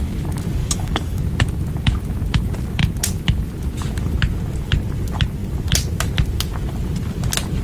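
Hatchet knocking thin wooden stakes down into the soil: a run of about a dozen sharp knocks, roughly two a second, over a steady low rumble.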